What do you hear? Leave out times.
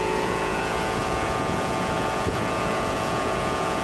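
Outboard motor running steadily at speed while towing a rider.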